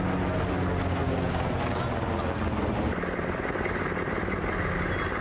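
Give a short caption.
Military Humvee's diesel engine running as the truck passes.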